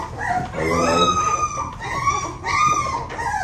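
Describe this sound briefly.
Four-week-old XL pit bull puppy whining and crying while held for an oral dewormer.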